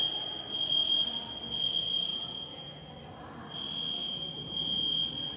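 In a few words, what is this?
fire alarm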